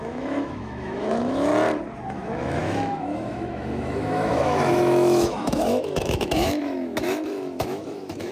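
Performance car engines revving hard and accelerating, their pitch climbing and falling again and again with throttle and gear changes.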